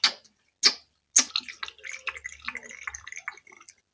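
Juice draining from a toy feeding bottle into a baby doll's mouth. A few sharp clicks come first, then a run of small irregular drips and bubbling.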